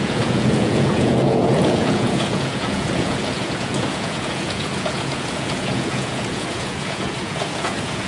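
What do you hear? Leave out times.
Steady rain falling, with several low rolls of thunder rumbling through it.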